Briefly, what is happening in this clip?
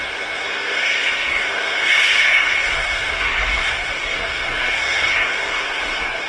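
KC-135R Stratotanker's four CFM56 turbofan engines running as the tanker taxis slowly.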